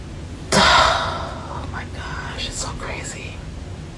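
A woman's breathy exhale or sigh close to the microphone, starting suddenly about three-quarters of a second in and fading over about half a second, followed by faint whispered mouth sounds.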